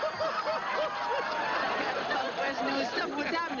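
Studio audience laughing, with one voice laughing hard in quick repeated 'ha-ha' pulses, about five a second, over the first second and a half. Talk starts near the end.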